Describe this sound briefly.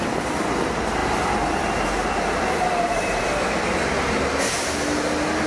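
Hong Kong double-decker electric tram running along its street track, heard from on board: a steady rumble and rattle of the wheels on the rails.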